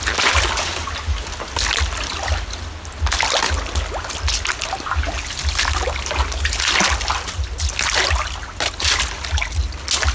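Footsteps wading through shallow swamp water among fallen nipa palm fronds: irregular splashes and sloshes about once a second, with fronds rustling underfoot.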